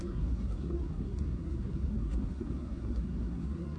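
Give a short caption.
Steady low rumble heard inside the cabin of a Boeing 737-800 slowing on the runway just after landing: its engines near idle and its wheels rolling on the concrete, with a few faint rattles.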